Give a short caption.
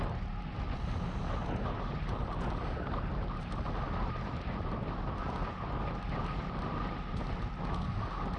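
Wind rushing over the microphone of a camera riding on a moving bicycle, with a steady low rumble and a faint steady whine underneath.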